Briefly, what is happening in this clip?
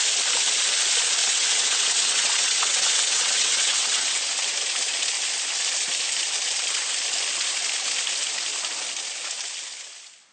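Small waterfall splashing over boulders into a shallow pool.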